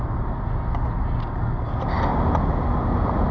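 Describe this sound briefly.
City street traffic: a steady wash of passing cars.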